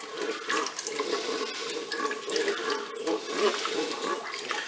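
Wooden spoon stirring a thick chocolate rice-pudding mixture of milk and rice in a multicooker's inner pot, an irregular wet swishing and sloshing as the mixture comes to the boil.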